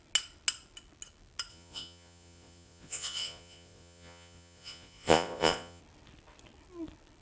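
A metal fork clinking and scraping against a small ceramic bowl as beaten eggs are scraped out of it, a string of sharp clinks. A little past halfway there are two louder knocks.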